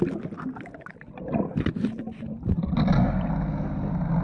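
Water splashing and sloshing around the microphone, then, about three seconds in, a steady muffled rumble as the camera goes under water.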